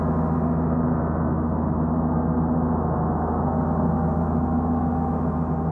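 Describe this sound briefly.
Two large suspended gongs played together with soft mallets, one in each hand: a dense, steady wash of many overlapping tones, heaviest in the deep range, with no single strike standing out.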